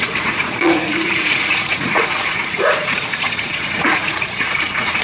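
Water poured and splashed over a Rottweiler during a bath, a steady wash of running water broken by about four sharp splashes as mugfuls hit the dog's coat.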